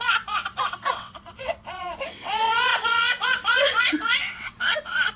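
A baby laughing in a run of high-pitched, gleeful bursts, each one rising and falling in pitch.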